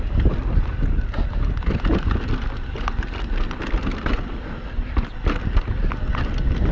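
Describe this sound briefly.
Mountain bike riding fast down a dirt trail: wind buffeting the GoPro's microphone, tyres on dirt, and the bike rattling and knocking over bumps, the knocks coming in quick irregular runs.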